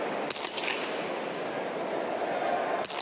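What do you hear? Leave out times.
Biathlon small-bore .22 rifle fired in a prone series.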